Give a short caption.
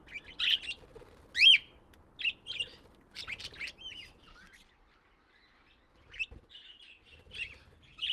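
Budgerigars chirping and chattering.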